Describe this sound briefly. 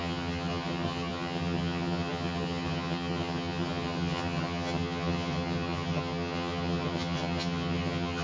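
Steady cockpit noise of a Boeing 737-400 taxiing, its CFM56 engines at idle.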